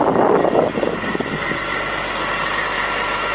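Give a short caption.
Diesel engine of a 1996 Freightliner FLD120 grain truck running steadily at idle.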